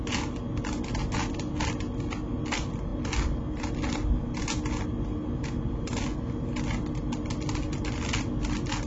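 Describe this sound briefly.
A plastic Rubik's Cube being turned by hand.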